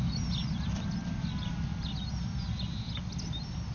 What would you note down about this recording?
This is a recording featuring lambs, a sheep and some chickens that live on the Burland Croft Trail; an amazing place run by Tommy and Mary Isbister. Tommy and Mary have been in Trondra since 1976, working and developing their crofts in a traditional way. Their main aim is to maintain native Shetland breeds of animals, poultry and crops, and to work with these animals and the environment in the tried-and-tested ways that sustained countless generations of Shetlanders in the past. The Burland Croft Trail is open all summer, and Mary and Tommy were incredibly helpful when I visited them, showing me around and introducing me to all their animals and also showing me some of the amazing knitwear produced by both Mary, Tommy and Mary's mothers, and their daughter, showing three generations of knitting and textile skill within one family.